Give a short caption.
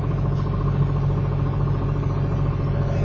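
Steady low hum of background noise, unchanging throughout.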